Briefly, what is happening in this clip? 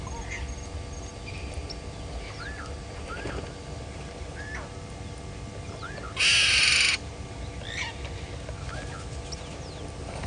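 Bush waterhole ambience: scattered short bird calls and chirps over a steady background.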